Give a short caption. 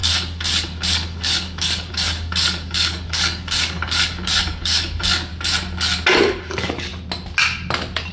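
Ratchet wrench spinning off the 17 mm top nut of a MacPherson strut.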